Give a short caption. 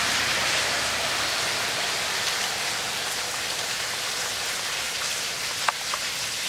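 Steady rain pattering on wet rocks, leaves and running water.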